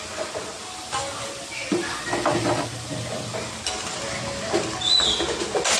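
Hot oil still sizzling and bubbling in a metal kadai as deep-fried semolina pantuas are scooped out with a steel slotted spoon, which clinks and scrapes against the pan a few times. A louder, brief scrape-and-hiss comes near the end.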